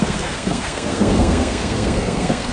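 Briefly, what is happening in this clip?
Heavy rain falling steadily on a tent.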